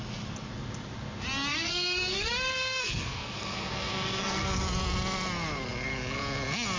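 Traxxas Jato 3.3 nitro RC car's small two-stroke glow engine idling, then revving up in a rising whine for about a second and a half before dropping off sharply. It then runs at a lower pitch, easing down, with a short blip near the end. The owner judges the engine's tune right: it "sounds straight".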